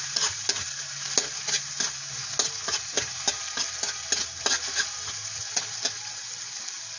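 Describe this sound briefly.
Corned beef and onions sizzling in a hot pan while a spatula stirs and scrapes them.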